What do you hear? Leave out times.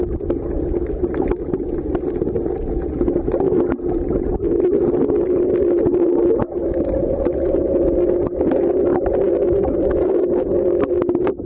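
Underwater sound: a steady drone, most likely a boat's engine carried through the water, with many small clicks and gurgles.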